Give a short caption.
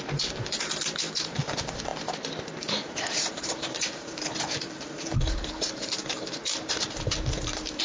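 Close-up eating sounds: a steady run of small crackles and clicks from chewing crisp fried fish and fingers picking at the fish, with a few sharper knocks.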